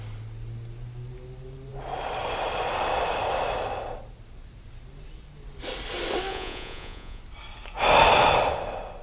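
A man practising the flushing-breath exercise, breathing audibly through nose and mouth: one long breath of about two seconds, a shorter one a few seconds later, and a louder one near the end.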